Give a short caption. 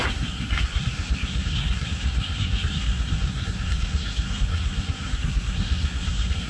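Outdoor ambience: a steady high-pitched insect drone over a constant low rumble.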